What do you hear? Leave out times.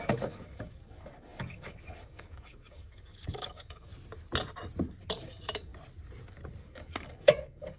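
Irregular metallic clicks, clinks and knocks of hands and tools working on parts in a car's engine bay, with a few sharper knocks now and then.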